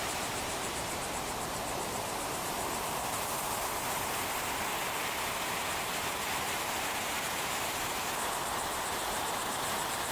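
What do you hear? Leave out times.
Steady noise of breaking ocean surf and wind, with no distinct events. Its tone shifts suddenly several times, at cuts between shots.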